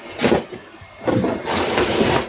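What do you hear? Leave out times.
Clothes being pulled from a bag and pushed into a front-loading washing machine's drum: fabric rustling on and off, with a few sharp knocks.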